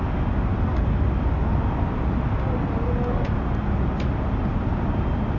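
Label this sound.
dog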